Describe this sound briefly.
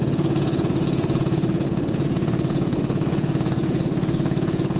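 Small outrigger fishing boat's engine running steadily at an even speed with the boat under way, a constant hum with no change in pitch.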